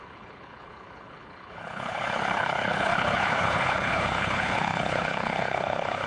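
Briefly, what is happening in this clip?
Low-flying rescue helicopters, loud and close.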